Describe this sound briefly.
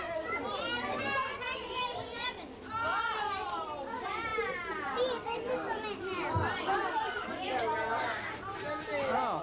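A group of children talking and calling out over one another, high-pitched and lively, with rising and falling squeals among the voices.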